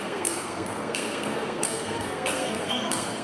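Table tennis rally: the ball clicks off the players' bats and bounces on the table in quick alternation, a sharp high ping about every half second.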